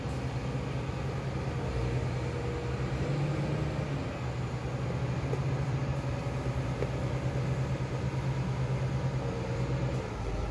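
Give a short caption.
2009 John Deere 8230 tractor's six-cylinder diesel engine running steadily as the tractor is driven.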